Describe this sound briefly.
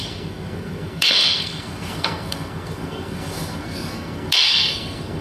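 Claw hammer striking an eSun Hard Tough (ABS-like) resin 3D-printed bust on a concrete floor.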